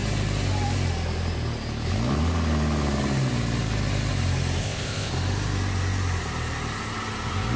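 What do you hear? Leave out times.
Heavy truck diesel engine of an Isuzu Giga tractor unit running hard under load on a steep climb, pouring black smoke.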